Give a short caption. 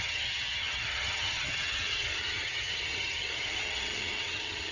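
Ryobi 1600 PSI electric pressure washer running steadily, its motor and pump humming under the hiss of soap foam spraying from the foam cannon attachment.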